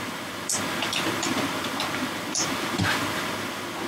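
Computer mouse clicks: a handful of sharp, separate clicks spread over a few seconds, with a quick little cluster about a second in and a stronger click with a dull knock about three seconds in, over faint room hiss.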